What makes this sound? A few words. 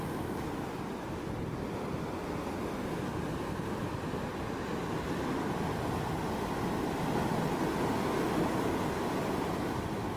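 ocean waves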